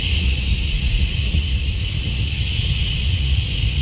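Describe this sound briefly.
Cars of a passing intermodal freight train rolling by in a steady low rumble, with a steady high hiss above it.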